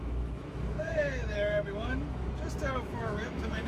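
A man talking over the steady low rumble of a Case 580 backhoe loader's diesel engine as it drives along the road, heard from inside the cab.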